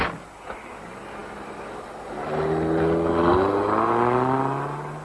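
A car door shuts, then a car engine pulls away and accelerates, its pitch rising steadily and growing loudest in the second half.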